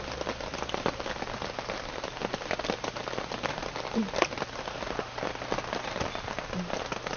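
Rain falling steadily in a brief passing shower, with many separate drops hitting close by and one sharper drop hit about four seconds in.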